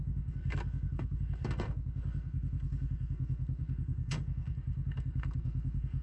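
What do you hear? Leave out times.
Polaris RZR side-by-side's engine idling steadily, with a few sharp clicks over it.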